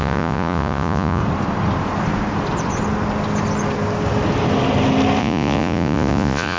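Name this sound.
car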